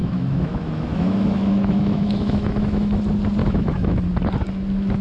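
Yamaha FX HO jet ski's four-stroke engine running at speed, its pitch stepping up about a second in and then holding steady, with wind rushing over the microphone.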